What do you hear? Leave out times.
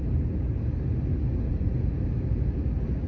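Steady low rumble of a passenger airliner's cabin in flight on descent, engine and airflow noise heard from inside the cabin.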